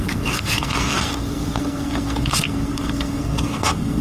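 Scattered light clicks and short rustles of handling noise, over a faint steady hum.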